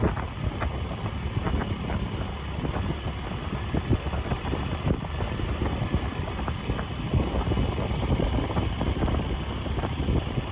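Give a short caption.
Vehicle engine running steadily while moving, with gusty wind noise on the microphone.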